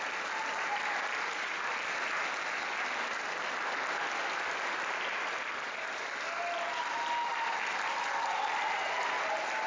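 Concert audience applauding steadily, a dense, even clapping that holds at one level.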